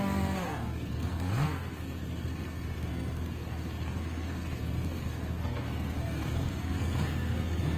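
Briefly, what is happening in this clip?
Chainsaw cutting up the limbs of a felled maple.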